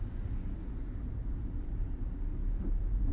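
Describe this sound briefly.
Car on the move.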